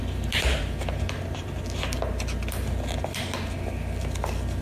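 Hands working at a paper mailer's tightly glued flap: scattered paper crinkles and sharp ticks, the loudest about half a second in and again near the end, over a low steady hum.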